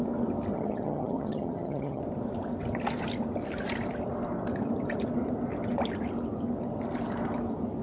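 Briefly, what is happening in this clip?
Steady low hum with scattered small wet-sounding clicks and drips.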